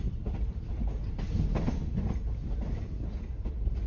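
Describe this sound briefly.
Moving passenger train heard from an open coach doorway: a steady low rumble of the wheels and bogies, with irregular clickety-clack as the wheels run over rail joints and points.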